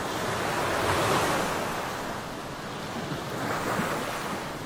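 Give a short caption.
Small ocean waves washing up on a sandy beach.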